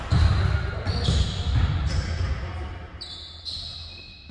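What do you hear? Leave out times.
Basketballs bouncing repeatedly on a hardwood gym floor, several balls dribbled and shot at once, in a large gym.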